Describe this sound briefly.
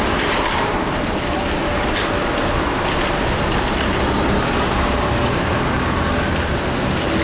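City road traffic: motor vehicles running and passing in a steady rumble, with a faint steady hum throughout and a few light clicks.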